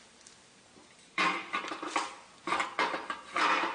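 Metal satellite dish clanking and rattling as it is handled, a run of sharp metallic knocks that starts over a second in.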